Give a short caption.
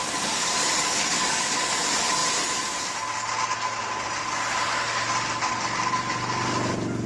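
A Fowler AA7 steam ploughing engine running along a road, hissing and rattling on its steel wheels.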